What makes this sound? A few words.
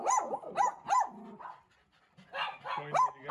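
dog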